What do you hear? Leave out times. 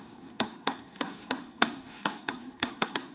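Chalk writing on a blackboard.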